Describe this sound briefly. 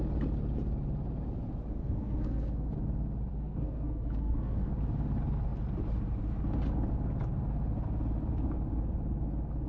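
Fishing boat's engine running steadily, a low droning hum with a few light knocks over it.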